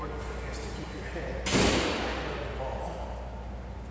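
A single sharp bang about one and a half seconds in, echoing in a large hall and dying away over about a second.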